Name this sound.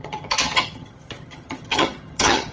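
wrench and bolt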